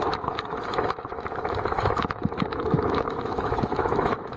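Underwater sound picked up by a camera held below the surface over a reef: dense, irregular crackling clicks over a steady hum.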